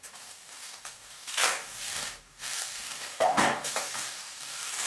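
Bubble wrap rustling and crinkling as long metal windowsill plates are pulled out and unwrapped, with two louder crinkles, one about one and a half seconds in and one about three and a half seconds in.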